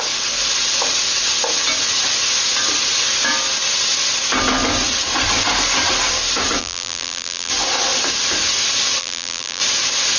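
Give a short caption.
Diced onions sautéing and sizzling in hot oil in a stainless steel pan, stirred and scraped with a wooden spoon, with light knocks of the spoon against the pan.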